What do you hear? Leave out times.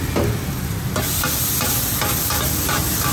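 Two metal spatulas scraping and clattering on a flat black griddle as a crispy taro and oyster omelette fries, rapid irregular clinks over steady sizzling.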